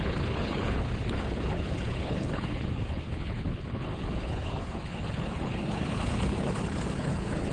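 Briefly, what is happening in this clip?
Racing kart engine running hard and steadily under load, heard from on board the kart.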